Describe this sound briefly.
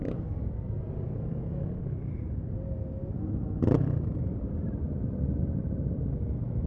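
Motorcycle engines running in a group through city traffic, heard from one of the bikes, over a steady low rumble. Engine pitch rises and falls with the throttle. There are a few sharp clicks or pops.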